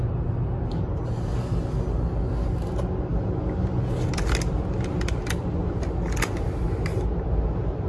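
Steady low room hum with a few faint clicks and taps as plastic food tubs are handled.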